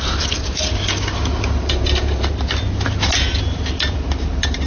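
Irregular small metallic clicks and ticks of pliers working at the coiled wire elements and crimped tabs of a Renault Clio 1 heater-blower resistor pack, pulling out the remains of its broken thermal fuse; the sharpest click comes about three seconds in.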